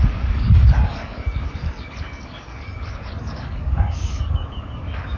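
Gloved hands scuffing and pressing loose soil around seed potatoes in a furrow, making low thuds and rustles, loudest about half a second in. Small birds chirp in the background, with a rapid run of high repeated chirps in the second half.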